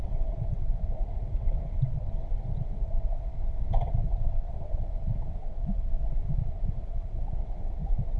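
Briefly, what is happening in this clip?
Muffled underwater rumble of water moving around a GoPro's waterproof housing, with a steady droning hum underneath and a couple of faint clicks.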